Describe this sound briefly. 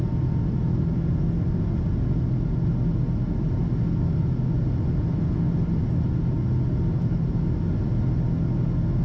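Steady drone of a Boeing 777-200ER's jet engines and airflow heard from inside the passenger cabin: a loud low rumble with a constant hum, holding the same level throughout.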